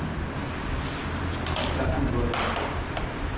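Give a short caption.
Workshop background of indistinct voices.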